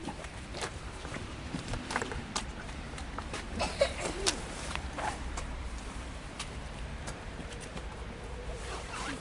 Ecole élémentaire Pérey, Cronenbourg Ouest, Strasbourg, France - Schoolyard with buses passing
Schoolyard with some buses passing around in the afternoon
8 November 2016, 16:27